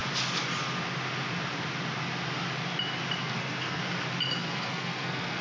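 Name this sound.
metal clink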